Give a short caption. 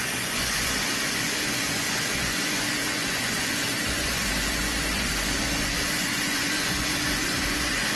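Cold-steam sterilizer with its vacuum extraction running: a loud, steady rushing noise with a constant hum underneath.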